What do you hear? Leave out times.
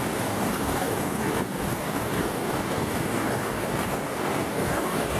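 Waterfall pouring close by: a loud, steady rush of falling water.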